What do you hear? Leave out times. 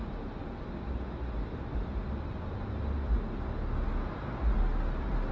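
Interior noise of a city transit bus: a steady low engine and road hum.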